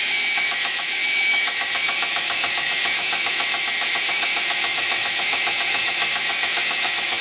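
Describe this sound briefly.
Belt grinder running steadily while the antler handle and its pin are sanded to remove the big scratches.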